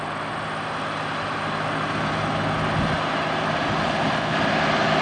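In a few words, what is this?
tractor engine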